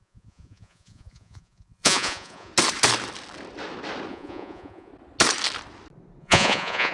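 A volley of shotgun shots fired at ducks: four or five sharp blasts over about five seconds, starting about two seconds in, each trailing off in a long echo.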